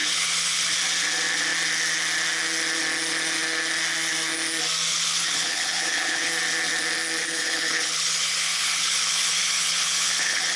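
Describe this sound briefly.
Electric angle grinder running with its disc pressed against a hard Mejiro nagura stone to cut grooves.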